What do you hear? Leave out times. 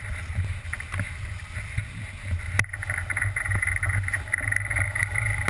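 Wind buffeting a small camera microphone while a small craft skims fast over choppy sea, water rushing and splashing past, with several sharp knocks at irregular intervals as it slaps through the chop.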